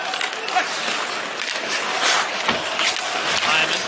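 Ice hockey game sound: a steady arena crowd murmur with several sharp clacks of sticks striking the puck and skates on the ice.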